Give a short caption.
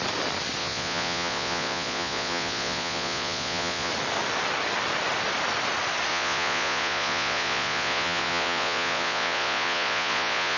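Steady loud hiss of compressed air rushing from the air compressor.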